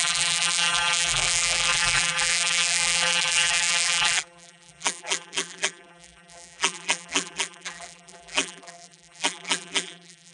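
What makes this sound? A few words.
hammer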